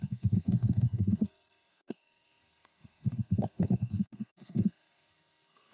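Computer keyboard keys pressed in quick succession: a run of dull clicks lasting about a second and a half, then a second run a little after two and a half seconds in.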